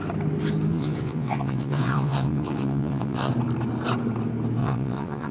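Trading cards and their cardboard box and paper sleeve being handled as the stack is slid out: a run of small irregular scrapes, crinkles and clicks.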